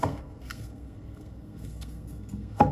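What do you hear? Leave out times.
Trolling motor propeller being handled, slid onto the motor shaft and seated over the drive pin: a few light knocks and clicks.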